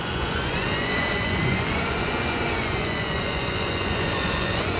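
Cordless drill with a 1/8-inch bit running, drilling out the center pin of a plastic push rivet. Its motor whine rises in pitch about a second in, dips around three seconds, and rises again near the end.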